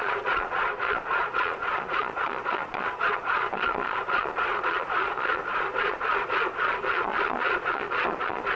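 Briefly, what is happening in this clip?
Hand tools working wood.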